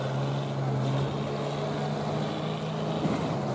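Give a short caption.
Engines of several old combine harvesters running and revving, rising and falling in pitch as they ram one another.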